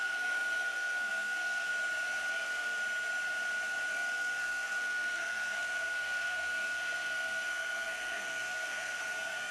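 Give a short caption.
Handheld craft heat gun running at a steady speed, blowing hot air to dry ink: a steady high whine from its motor over a rush of air.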